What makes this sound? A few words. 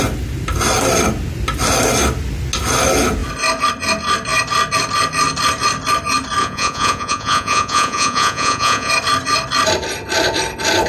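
metal file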